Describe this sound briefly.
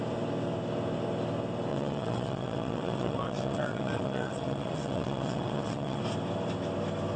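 Case 4890 four-wheel-drive tractor's six-cylinder diesel engine running steadily under load, pulling a disk chisel plow through corn stalks, heard from inside the cab.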